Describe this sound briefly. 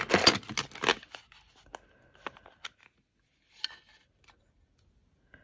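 Metal chains, beads and costume jewellery clinking and jangling against each other as hands rummage through a tub of jewellery.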